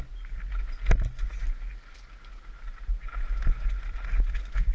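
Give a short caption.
Mountain bike descending a rough trail at speed, heard from an on-board camera: heavy wind rumble on the microphone and the rattle of the bike, with several sharp knocks as it hits bumps.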